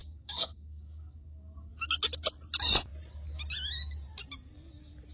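Baby monkey giving loud, shrill screeching cries, a few short ones at the start and a longer run of them about one and a half to two and a half seconds in, followed by fainter chirping calls.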